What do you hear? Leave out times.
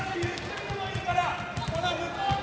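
Many footballs being dribbled and kicked on a wooden gym floor, a scatter of irregular soft thuds and knocks, with children's voices calling out over them, all echoing in a large hall.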